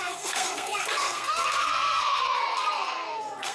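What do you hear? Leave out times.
A group of young children shakes maracas and tambourines in rhythm.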